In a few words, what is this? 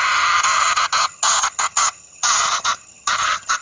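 cicada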